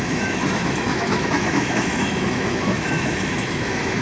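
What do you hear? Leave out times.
Coal train's freight cars rolling past at close range: a steady rumble of steel wheels on rail with clickety-clack from the wheels over the track.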